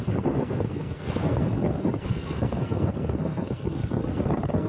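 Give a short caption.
Wind buffeting the microphone of a phone carried on a moving motorcycle, a loud, steady rumble with the ride's road and engine noise underneath.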